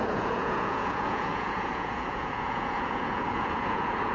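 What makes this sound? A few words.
car traffic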